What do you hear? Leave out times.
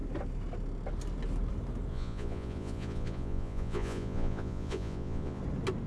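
HGV diesel engine running at low speed as the lorry creeps forward, heard from inside the cab, with scattered clicks and knocks over the steady low rumble.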